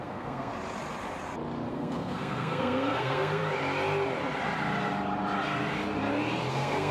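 A sport motorcycle's engine and spinning tyre at first, then a Dodge Charger's engine revving in rising and falling pulls as it pulls away. Near the end it is held at high revs in a burnout, with the rear tyres spinning.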